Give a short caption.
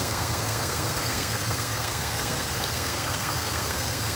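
Tomato sauce simmering and bubbling in a frying pan on a gas burner, over a steady low hum.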